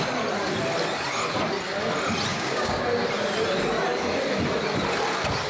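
1/10 scale electric 4WD off-road buggies racing on an indoor carpet track, with motors whining and tyres scrubbing. A few knocks come as the cars land jumps or hit the barriers.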